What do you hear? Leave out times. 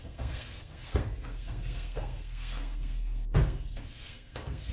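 Cloth rubbing over the inside of an open kitchen drawer, with a few knocks against the drawer.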